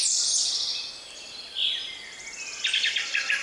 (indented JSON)
{
  "title": "Lithuania, at Alausas lake",
  "date": "2011-05-29 18:10:00",
  "description": "last days of spring...summer is here",
  "latitude": "55.60",
  "longitude": "25.71",
  "altitude": "145",
  "timezone": "Europe/Vilnius"
}